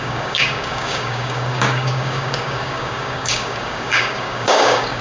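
Close-miked eating sounds of a person chewing a mouthful of food: a handful of short, sharp mouth clicks and crunches, with one louder snap about three-quarters of the way through.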